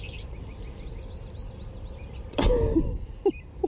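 Small birds chirping in the background. About two-thirds of the way in comes a sudden loud cough-like burst of breath from a person, followed by a few short vocal blips.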